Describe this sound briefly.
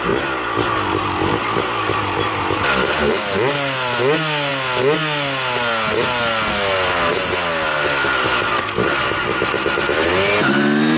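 1994 Honda CR250 two-stroke engine revving and pulling through the gears: repeated rising runs in pitch, each dropping off at a shift.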